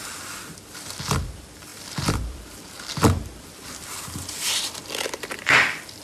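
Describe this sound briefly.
Nitrile-gloved hands tapping and rubbing on a rubber coin-pattern mat: three soft thumps.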